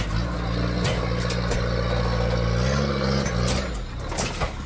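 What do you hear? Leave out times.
Sherp ATV's diesel engine running as the machine creeps forward at low speed.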